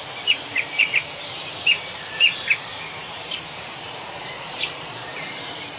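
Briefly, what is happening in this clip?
Wild birds singing.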